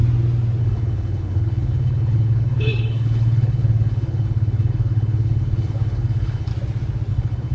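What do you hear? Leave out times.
A motor engine running steadily nearby: a loud, low, evenly pulsing drone.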